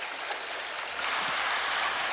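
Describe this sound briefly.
Stream of running water rushing steadily.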